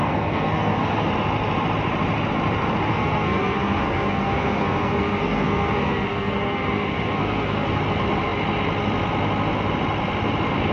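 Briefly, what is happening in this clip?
Massey Ferguson 265 tractor's three-cylinder diesel engine running steadily under load, driving a wheat thresher through its PTO shaft, with the thresher's drum and fan running as wheat sheaves are fed in. The sound holds constant throughout.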